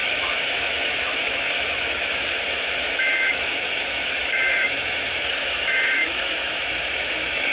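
Weather alert radio tuned to an FM station, giving a steady static hiss through its speaker, with three short warbling data bursts about 1.3 seconds apart: the Emergency Alert System end-of-message code that closes the alert broadcast.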